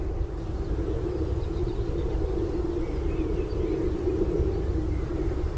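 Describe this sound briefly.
Skylarks singing faintly with high, wavering trills above a steady hum and the low rumble of distant traffic.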